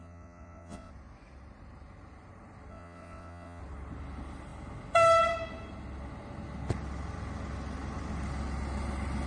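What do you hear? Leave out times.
Alstom Coradia A TER diesel railcar arriving.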